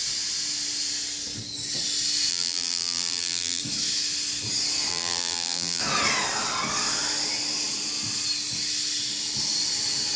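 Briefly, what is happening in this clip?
Three-axis motion platform running test moves: a steady mechanical hiss with whining tones that rise and fall as the actuators drive the deck, over a low steady hum.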